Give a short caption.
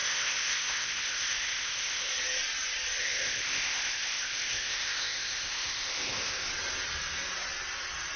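Ariete 4164 Multi Steam handheld steam cleaner blowing a continuous jet of steam from its nozzle.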